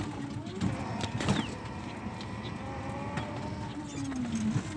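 A small vehicle's engine running steadily under a low rumble of road and wind noise, with a few sharp knocks in the first second and a half.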